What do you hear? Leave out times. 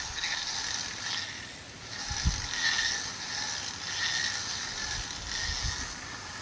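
Emergency hand crank turning the three-position disconnector and earthing switch mechanism of an ABB ZX1.2 gas-insulated switchgear panel clockwise, driving the switch toward its intermediate position: a continuous mechanical whirring and ratcheting with a few dull knocks.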